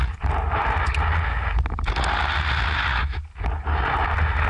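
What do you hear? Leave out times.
Telemark skis and a lurk pole scraping and hissing through snow as the skier turns down a steep slope, in long bursts broken by short gaps, over a steady low rumble of wind on the microphone.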